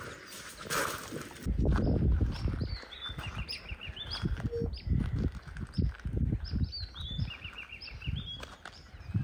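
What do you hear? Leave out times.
Wild birds chirping in the bush.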